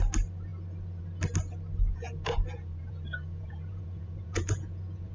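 Computer mouse clicking: short sharp clicks, several in quick pairs, spaced irregularly about a second apart, as points and toolbar buttons are picked in CAD software. A steady low electrical hum runs underneath.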